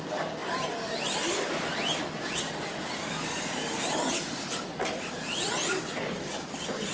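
Radio-controlled monster truck's motor whining up and down in pitch as the throttle is worked, over the rush of its tyres on dirt. There is one sharp knock about five seconds in.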